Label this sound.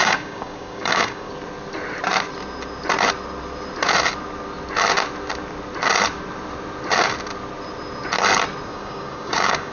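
MIG welder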